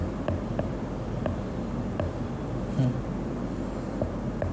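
Stylus tip tapping and writing on a tablet's glass screen: a handful of sharp, irregularly spaced clicks over a low steady background hiss.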